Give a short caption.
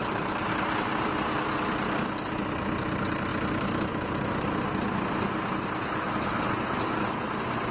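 Volvo FM9 truck's six-cylinder diesel engine idling steadily.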